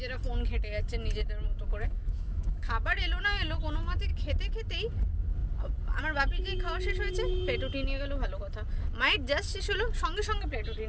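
A woman talking over the steady low rumble of a car cabin on the move.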